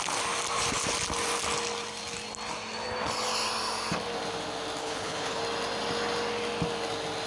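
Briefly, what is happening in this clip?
Vacuum cleaner running with a steady motor whine while its hose nozzle sucks up small dry debris from a rug.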